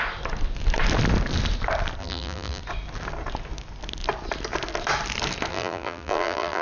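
Clicks and light knocks of multimeter test probes and leads being handled and pushed into the holes of the power supply's output connectors. A sharp click at the start and another about a second in, then scattered fainter clicks.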